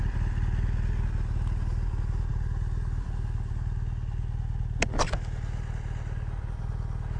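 BMW R1200GS Rallye's boxer-twin engine idling steadily. Two short, sharp sounds come a little past halfway.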